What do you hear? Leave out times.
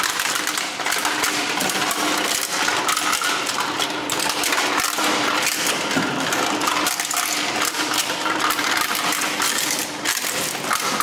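Twin-shaft shredder crushing an original Sony PlayStation console: dense, continuous cracking and crunching of hard plastic over a steady drone of the machine.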